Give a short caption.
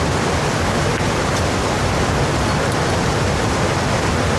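Steady rushing outdoor noise, even throughout.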